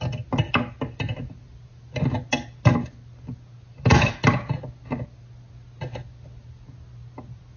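Small metallic clicks and taps of a hand tool fitting and tightening a nut onto a stud on the metal instrument-cluster housing, in irregular clusters with the loudest knock about halfway through, then dying away.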